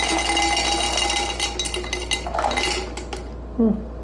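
Ice cubes poured from a plastic cup into a tall drinking glass: a rapid run of clinks with the glass ringing, thinning out and stopping a little over three seconds in.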